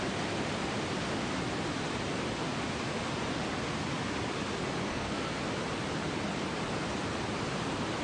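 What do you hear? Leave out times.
Steady rush of a swollen, silt-laden mountain river in flood, an even wash of water noise that does not change.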